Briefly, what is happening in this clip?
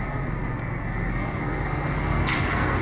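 EMD SW9 switcher's 12-cylinder 567B diesel engine running and growing louder.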